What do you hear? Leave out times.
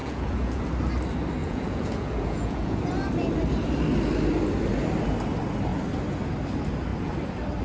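Busy city street ambience: steady road traffic rumbling past, with indistinct voices of passing pedestrians.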